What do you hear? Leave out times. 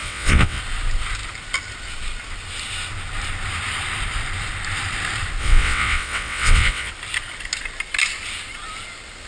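Wheels rolling over skate-park concrete: a steady low rumble, broken by about five sharp knocks as the wheels hit joints, ledges or landings.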